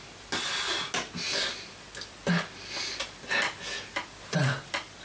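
A person's breathy mouth sounds and short wordless voice sounds while signing: puffs and hisses of breath, then three brief low grunts in the second half.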